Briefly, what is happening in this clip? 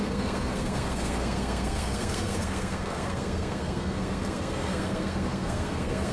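Scania N230UD double-decker bus's five-cylinder diesel engine and drivetrain running as the bus drives along, heard from inside the upper deck, with the engine note rising and falling several times.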